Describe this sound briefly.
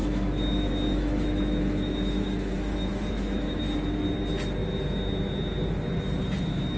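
Steady machinery drone inside an Indian Railways AC chair car standing at a platform: the coach's air-conditioning and electrical equipment running with a constant hum, with a few faint clicks.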